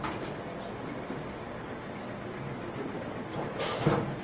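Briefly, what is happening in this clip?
Bowling alley din: the steady rumble of balls rolling down the lanes, with clattering pin hits from other lanes.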